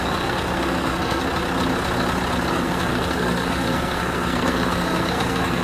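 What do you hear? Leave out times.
Scania R500's V8 diesel engine running steadily while the truck's hydraulic crane is worked.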